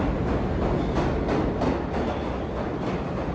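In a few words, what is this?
subway train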